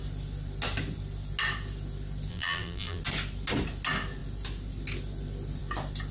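Light clicks and taps of plates and food being handled: about a dozen short knocks at irregular spacing as fried patties are moved onto a serving plate and the plate is picked up.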